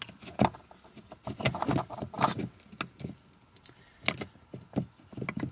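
Irregular plastic clicks, taps and rattles as an Auxbeam 9005 LED headlight bulb is twisted and locked into the ATV's headlight housing and its wiring is handled.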